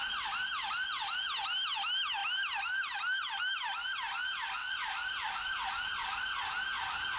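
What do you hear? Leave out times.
Ambulance siren: a slow falling wail swings back up into a fast, repeating yelp that runs steadily.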